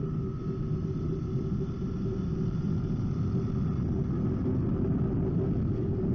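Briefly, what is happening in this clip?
Motorcycle engine running hard at track speed, heard from an onboard camera under heavy wind rush.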